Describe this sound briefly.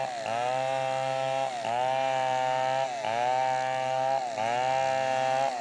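Two-stroke chainsaw running, its pitch wavering.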